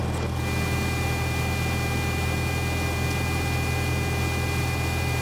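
Cessna 172's engine idling as a steady low drone, heard through the cockpit intercom with an even hiss and a faint steady electrical whine on top.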